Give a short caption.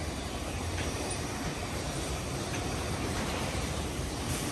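Freight train's enclosed autorack cars rolling past at close range: a steady rumble of steel wheels on rail that swells and eases a few times as the cars go by.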